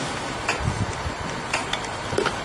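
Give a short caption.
Windshield wiper blade being worked onto its wiper arm.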